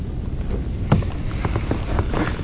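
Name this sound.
kayak gear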